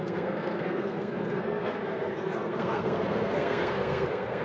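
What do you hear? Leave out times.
Jet noise from the Frecce Tricolori formation of Aermacchi MB-339 single-engine jet trainers flying over, a loud steady rushing sound whose pitch slowly sweeps as the aircraft pass.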